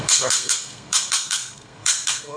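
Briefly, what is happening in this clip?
Small hammer knocking on the metal motor housing of a 12 V DC submersible water pump to drive a part loose for removal: about fourteen sharp, ringing metallic knocks in uneven quick clusters.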